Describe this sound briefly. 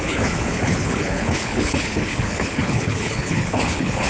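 Indian Railways passenger coach rolling along the track, heard from its open doorway: a steady rumble with irregular clattering knocks of the wheels on the rails.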